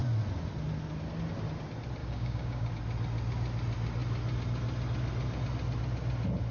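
1966 Ford Mustang's 289 V8, fitted with a four-barrel Holley carburettor, starting: it catches right away, revs up briefly, runs at a higher fast idle for about two seconds, then settles to a steady idle. One short knock about six seconds in.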